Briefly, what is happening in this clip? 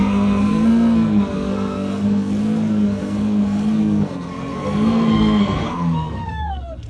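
Drift car's engine held at high revs with the pitch rising and falling as the throttle is worked, with tyres squealing, heard from inside the roll-caged cabin.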